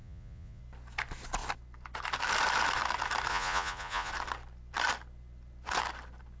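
Cardboard matchbox handled close to a binaural microphone: two light clicks, then a dry rustling noise lasting about two seconds, followed by three shorter rustles about a second apart.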